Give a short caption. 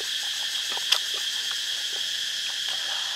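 Steady high chirring of insects throughout.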